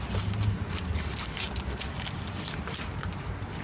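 Paper crinkling in short, irregular rustles as a small folded paper packet is unfolded by hand.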